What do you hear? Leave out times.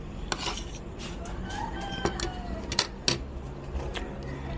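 A spoon and fork click and scrape against a ceramic plate while eating, in a few sharp clinks.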